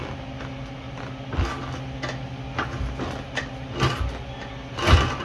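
Kick-starter of a 2001 Honda XR70R being pushed through by hand, turning the single-cylinder engine over with a series of irregular clunks, the loudest near the end. The engine does not catch and run.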